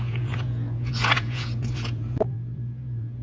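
Handling noise from a camera being moved and set down: a few short scraping rustles and knocks on the microphone over a steady low hum. A sharp click comes a little after halfway, then only the hum.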